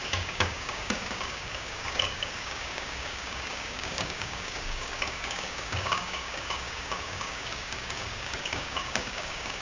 Berlin Bürknerstr., backyard window - night rain
rain at night, world listening day